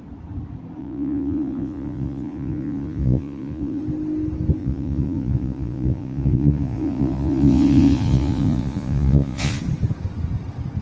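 Single-deck bus pulling away and driving past, its engine note building and loudest about seven and a half to nine and a half seconds in, with a brief hiss and a sharp crack about nine and a half seconds in, then fading as it leaves.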